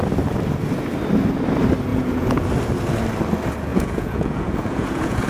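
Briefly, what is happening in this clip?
Wind buffeting the microphone of a moving camera over a steady low rumble of travel along a snowy trail.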